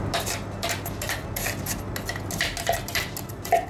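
Metal spoon scraping and clinking against the inside of a blender bowl as it digs through freshly crushed ice: a quick, irregular run of light clinks and scrapes, a few ringing briefly.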